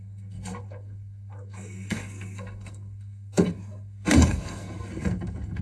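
Steady low hum of water filling a Vaillant combi boiler's heating system, taking it up to pressure. There is a sharp knock about three and a half seconds in and a louder knock just after.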